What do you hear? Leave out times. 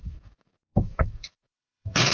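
Tarot cards being handled and shuffled: a few sharp taps of the deck.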